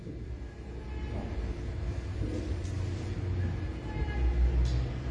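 Low, steady rumble of background noise, with a few faint clicks.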